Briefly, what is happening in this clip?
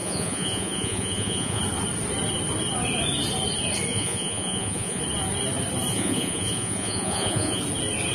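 Insects chirping in a steady rhythm over a constant high-pitched whine.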